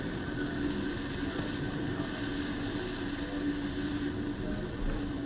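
Steady background noise with a constant low hum, unchanging throughout; no speech.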